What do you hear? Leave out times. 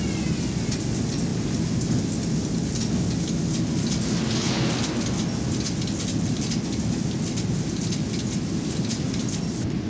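Steelworks melt-shop noise: a loud, steady industrial rush and rumble while molten steel is poured from a ladle.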